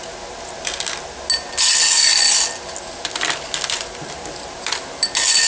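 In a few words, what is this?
charms in glass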